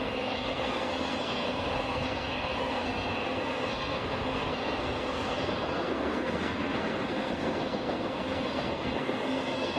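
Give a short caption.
Freight cars rolling past close by: the steady noise of steel wheels running on the rails, with steady high and low pitched tones ringing over it.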